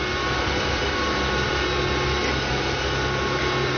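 Breville electric stand mixer running at a steady speed, its beaters turning in banana bread batter; an even motor hum with several steady tones.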